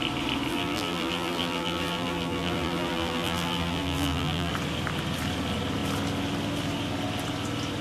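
Steady rush and gurgle of flowing floodwater.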